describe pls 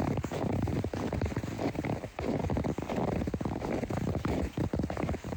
Sound effects > Human sounds and actions
Walking in the snow - two persons - 2026-01 Bilthoven HZA
Sound of two people walking through a thick layer of snow. iPhone 6 stereo recording.
footsteps, snow, walking, shoes, boots, walk